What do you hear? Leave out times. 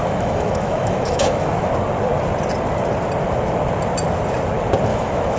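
Wire-feed welder tack-welding stainless steel pipe.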